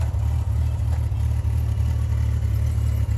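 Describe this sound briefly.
1995 Honda Gold Wing SE's flat-six engine idling steadily.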